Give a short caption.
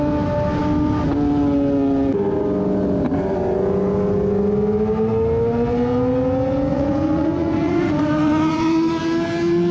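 Kawasaki sport motorcycle's inline-four engine at highway speed, heard from the rider's seat with wind noise on the microphone.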